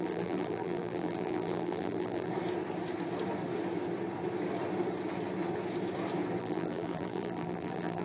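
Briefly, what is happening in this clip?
Old meat mincer machine running steadily while grinding meat, a continuous mechanical hum that does not change or break.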